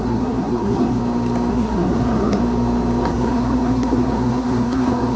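Steady electrical machine hum in the room, an even drone with a strong low tone and a faint pulsing underneath, with a couple of faint small clicks from hands working wires on the engine.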